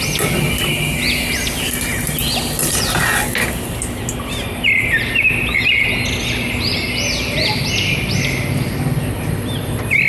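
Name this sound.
bird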